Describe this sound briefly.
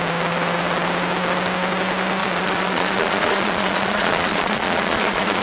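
Turbocharged racing car's engine heard from the open cockpit under heavy wind rush.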